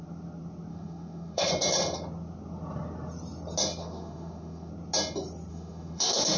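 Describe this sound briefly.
Scattered clinks and clanks of metal pots, pans and utensils at a gas range, over a steady low hum.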